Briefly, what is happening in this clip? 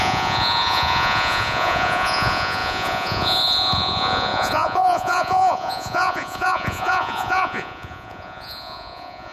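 A basketball being dribbled on a gym floor, with bursts of sneaker squeaks as players cut and stop, three loud flurries of them. Voices carry in the background, and the sounds echo in the large hall.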